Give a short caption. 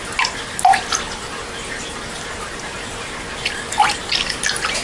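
Calendula hydrosol poured slowly from a glass jar into a glass measuring cup, with scattered drips and light glass taps.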